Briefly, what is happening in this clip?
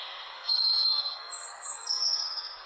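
Songbirds singing in the hedgerows, one trilled phrase after another, over a steady background hiss.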